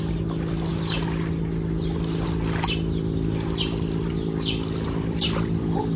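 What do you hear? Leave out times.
A steady low motor hum.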